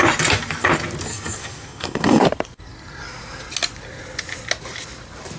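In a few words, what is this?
impact wrench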